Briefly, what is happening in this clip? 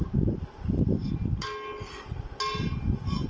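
Metal ladle knocking and scraping in a steel cooking pot. Three clanks ring briefly.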